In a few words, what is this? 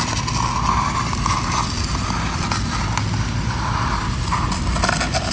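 knife cutting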